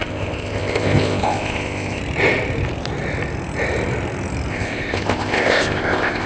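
BMX bike rolling slowly on asphalt: faint tyre noise and the rear hub's freewheel ticking, with a few light clicks and knocks in the second half as the rider works the bike.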